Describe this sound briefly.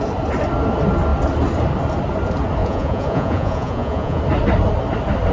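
Keikyu 1000 series electric train running, heard from the driver's cab: a steady rumble with the hum of its traction motors and Siemens IGBT inverter, and scattered clicks of the wheels over rail joints.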